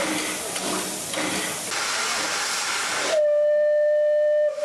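Steam locomotive FS 728-022 hissing steam, then giving one steady steam-whistle blast of about a second and a half a little past the middle, after which the hissing returns.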